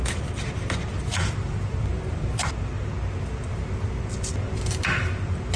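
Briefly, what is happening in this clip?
A chef's knife tapping on a bamboo cutting board as garlic and a red onion are cut.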